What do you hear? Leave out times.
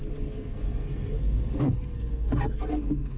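Dodge Charger's 3.5-litre V6 engine and road noise while driving: a steady low rumble with an engine note that rises and falls.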